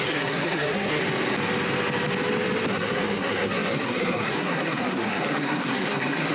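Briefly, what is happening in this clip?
Heavy diesel engine of a tracked drainage-tile plow running steadily under load as it pulls tile into the ground.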